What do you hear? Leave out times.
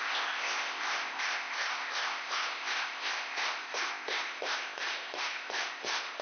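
Audience applauding in an auditorium.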